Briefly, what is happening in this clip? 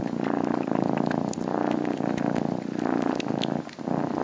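Domestic cat purring continuously, with a few brief breaks.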